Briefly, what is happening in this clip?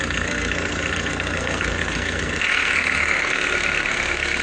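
Band sawmill machinery running steadily, a constant mechanical drone with a high whine.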